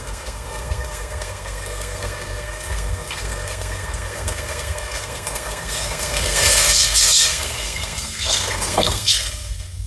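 Water poured from a glass jar into a stainless steel saucepan, the splashing loudest about six and a half to seven and a half seconds in, followed by a couple of light knocks near the end.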